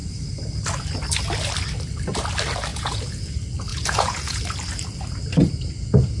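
Water sloshing and trickling as a fishing net is swept through the water, then a few sharp slaps or knocks in the last two seconds, over steady cricket chirping.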